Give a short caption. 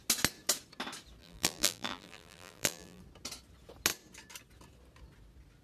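Hand hammer striking a red-hot cleaver blank of disc-plough steel on a steel post anvil.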